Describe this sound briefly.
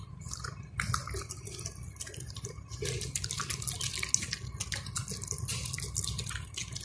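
A small dog eating soft chicken, noodles and egg from a stainless steel bowl. Wet smacking and lapping, with a steady stream of small clicks against the bowl.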